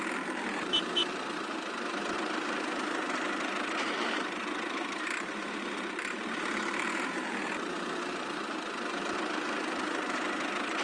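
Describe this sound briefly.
Steady engine-like motor noise as a miniature toy tractor drives along, running at an even level.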